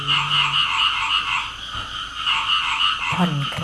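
A steady chorus of frogs croaking in rapid pulses. A woman's drawn-out word fades out about a second in, and she speaks again near the end.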